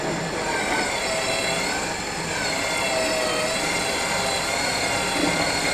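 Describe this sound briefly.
Truck-mounted winch motor whining as it pulls a Smart car up loading ramps.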